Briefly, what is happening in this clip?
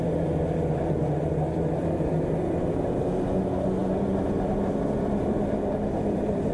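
Snowmobile engine running steadily at cruising speed while being ridden.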